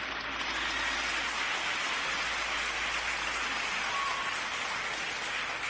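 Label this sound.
applause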